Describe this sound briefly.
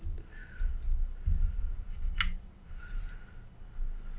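Paracord being threaded and pulled through a bracelet weave on a jig, with a fid pushed through the knots: cord rubbing and rustling, low bumps from handling, and a couple of small sharp clicks.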